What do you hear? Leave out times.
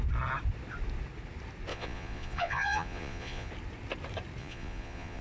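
Domestic geese honking.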